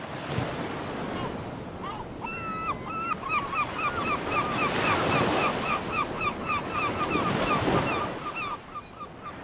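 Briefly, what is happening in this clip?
Outdoor ambience: a rushing noise that swells and fades several times.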